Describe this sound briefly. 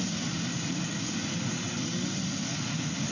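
Off-road dirt-bike engines revving and running continuously, their pitches wavering and overlapping as several bikes ride the enduro course.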